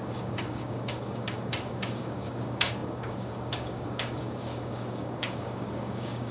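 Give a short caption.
Chalk tapping and scratching on a chalkboard as words are written.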